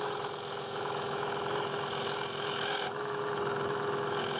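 Scroll saw running with its blade cutting through half-inch walnut: a steady mechanical hum with a held mid-pitched tone.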